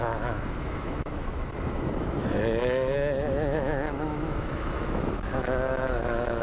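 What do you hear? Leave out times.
Motorcycle engine heard from an onboard camera over a steady wash of wind and road noise.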